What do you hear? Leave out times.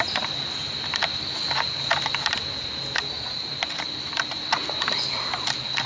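Steady high-pitched chorus of crickets trilling without a break, with irregular sharp clicks and crackles scattered over it.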